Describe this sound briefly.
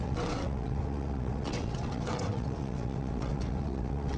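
Steady low hum of commercial kitchen equipment, with irregular short knocks and scrapes of foam cups and utensils being handled as food is portioned into cups.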